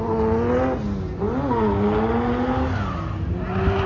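A car engine revving hard at high revs, its pitch swinging up and down several times as the throttle is worked, with a rougher tyre-like noise building near the end.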